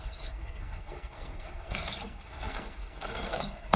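Birds calling outdoors, short high falling chirps about every second and a half, over a low steady rumble. A single sharp click or knock sounds about three and a half seconds in.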